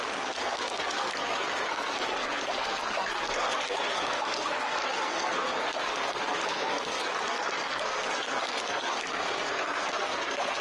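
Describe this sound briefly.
Water of a stream running steadily, an even rushing sound without breaks.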